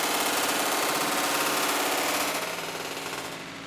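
Sustained machine-gun fire at a very high rate, a dense continuous buzz of shots. It drops in level about two and a half seconds in.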